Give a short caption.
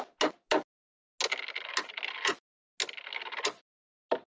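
Small magnetic balls clicking as they snap onto a magnet-ball wall: a few sharp separate clicks.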